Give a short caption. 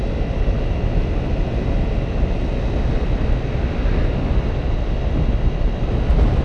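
Wind buffeting a moving camera's microphone.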